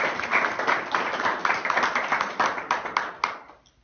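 Audience applauding, thinning to a few last separate claps and stopping about three and a half seconds in.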